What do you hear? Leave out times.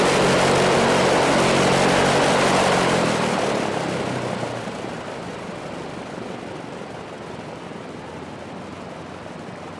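The twin Allison V-1710 liquid-cooled V-12 engines of a Lockheed P-38F Lightning, running loud at high power on a ground run.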